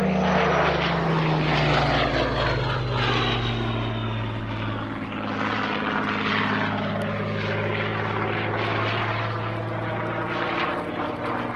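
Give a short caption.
Supermarine Spitfire LF Mk.Vb's Rolls-Royce Merlin V12 engine and propeller flying past in a display, the engine note falling in pitch as the aircraft passes.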